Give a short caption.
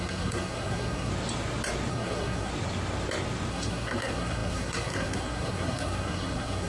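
Irregular sharp metallic clicks and taps of a hand wrench working the mounting bolts at the base of a mini-fridge compressor, over a steady low hum.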